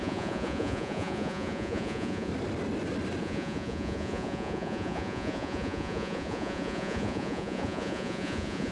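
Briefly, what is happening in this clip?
Freight train's cars rolling steadily past: a continuous rumble with the clickety-clack of wheels over the rail.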